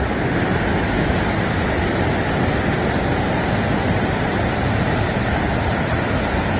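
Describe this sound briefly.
Rocky stream running over small cascades between boulders: a steady rush of water.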